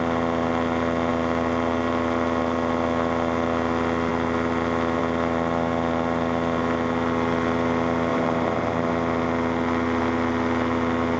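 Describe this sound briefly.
Paramotor trike's engine and propeller running at a steady, unchanging speed in cruising flight, loud and close.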